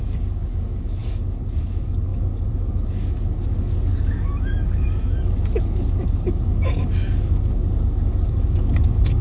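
Vehicle engine idling, heard from inside the cab as a steady low rumble with a few faint ticks; it cuts off suddenly near the end.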